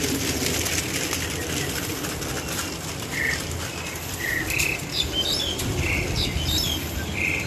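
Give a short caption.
Mynas calling from a tree.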